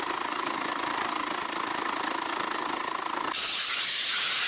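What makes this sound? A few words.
milling machine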